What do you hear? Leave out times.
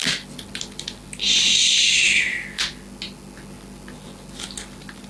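Wrapping being torn and peeled off a cardboard MacBook Air retail box.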